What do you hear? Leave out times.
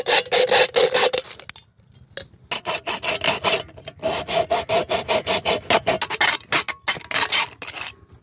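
Hacksaw cutting through an aluminium spray can.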